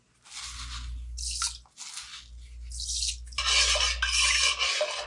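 Metal spoon stirring salt into water in a stainless steel pot, scraping and clinking against the pot, starting about three and a half seconds in.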